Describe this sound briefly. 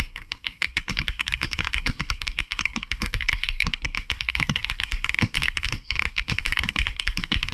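Typing on a stock Akko ACR TOP 75 acrylic mechanical keyboard with Akko Crystal Wine Red switches and MDA-profile keycaps.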